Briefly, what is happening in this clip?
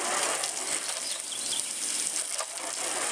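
A jet of water spraying onto a car's side panel and front wheel, a steady splashing hiss as the car is rinsed.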